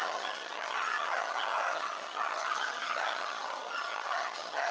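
Dogs barking and yipping over and over, with a murmur of crowd voices underneath.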